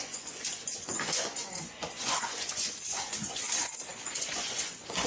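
Boxer dogs at play, a dog whining softly, among scattered sharp clicks and knocks.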